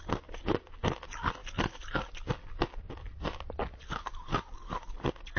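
Hard ice being chewed, heard very close by a microphone just below the mouth: crisp, crackling crunches at about five a second.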